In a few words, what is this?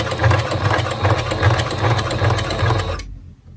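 sewing machine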